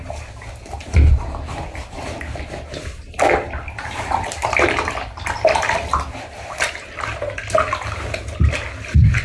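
Bath water splashing and sloshing in a bathtub as a person washes, hands scooping water and rubbing wet skin in irregular strokes. A low bump comes about a second in and another near the end.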